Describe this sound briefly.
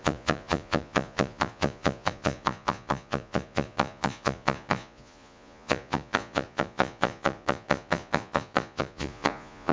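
Kitchen knife chopping soaked wakame seaweed finely on a plastic cutting board.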